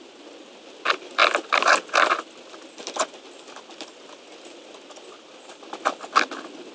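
A rat right at the camera makes faint quick clicks and scratches in short clusters, one starting about a second in and another near the end.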